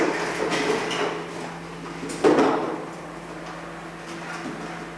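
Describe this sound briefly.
A red plastic toy wheelbarrow scraping, rattling and knocking on a hard floor as a small child pushes it and tips it up, in a series of irregular bursts with a steady low hum underneath.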